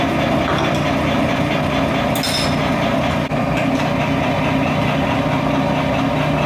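Breville food processor's motor running steadily with the dicing attachment as vegetables are pushed down the feed chute, with one brief sharp click about two and a half seconds in.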